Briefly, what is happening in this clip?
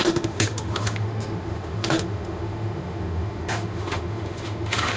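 Plastic candy wrappers crinkling as packets are handled, with scattered clicks and taps of plastic surprise-egg capsules and packets being picked up and set down.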